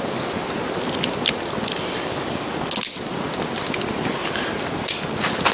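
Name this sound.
woodpecker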